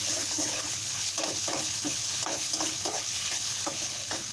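Onions and green capsicum sizzling steadily in hot oil in a kadai, while a metal slotted spatula stirs them and scrapes and clinks against the pan in quick, irregular strokes, several a second.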